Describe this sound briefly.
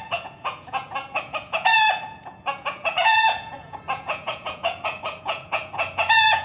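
Hen cackling over and over.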